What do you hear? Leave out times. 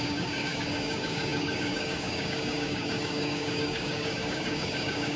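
Cast stretch film extrusion line running: a steady mechanical whir with a constant low hum and a high whine held through.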